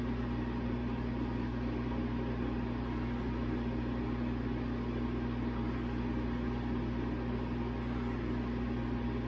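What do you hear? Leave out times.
A steady machine hum with a constant low tone over an even noise.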